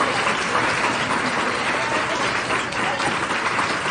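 Audience applauding: many hands clapping at a steady level.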